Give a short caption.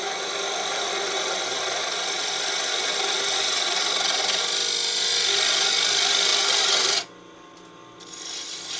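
Half-inch gouge cutting wood spinning on a lathe.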